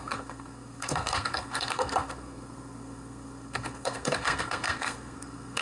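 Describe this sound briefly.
Typing on a computer keyboard: keystrokes in short runs separated by pauses.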